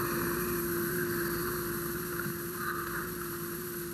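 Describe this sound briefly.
A steady, engine-like drone: one held tone over a rumbling hiss, broken by a few sharp clicks.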